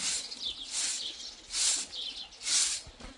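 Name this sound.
broom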